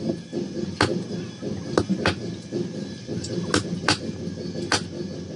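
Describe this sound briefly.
A knife chopping a chicken into pieces on a wooden chopping block.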